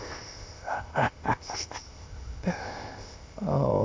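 Small stones clicking and scraping as fingers pick a tiny stone point out of loose gravel, with a few sharp clicks about a second in. Near the end a man makes a short wordless vocal sound, a held hum.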